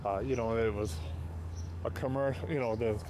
Fort Calgary, Ave SE, Calgary, AB, Canada - Fort Calgary
Through telling and sharing stories about the East Village, the project gives space to experiences and histories that are not adequately recognized.